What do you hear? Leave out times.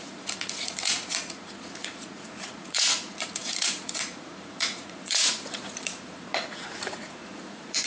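Irregular sharp clicks and small knocks from a Nikon EM 35 mm SLR film camera being handled, its controls and body clicking as it is turned over in the hands.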